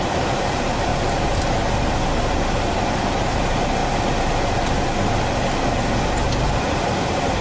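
Steady engine and road noise heard inside a car's cabin as it drives slowly along a street.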